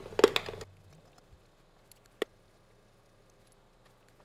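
Spark plug socket on an extension clicking and rattling against metal as spark plugs are threaded in by hand: a quick cluster of clicks in the first second, then one sharp click about two and a half seconds in, with a few faint ticks.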